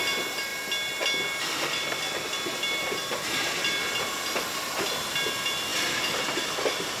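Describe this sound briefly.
Puffing Billy's wooden passenger carriages rolling past over a level crossing, their wheels clicking irregularly over the rail joints. Steady ringing tones from the crossing's warning bell run underneath.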